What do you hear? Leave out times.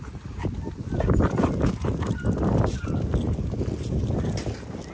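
Footsteps on a gravel path, an irregular run of crunching steps over a low rumble of handling on the phone's microphone.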